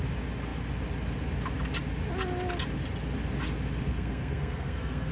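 Steady low background rumble with a few faint clicks, and one short, faint cat meow about two seconds in.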